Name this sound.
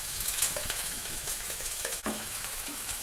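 frying onion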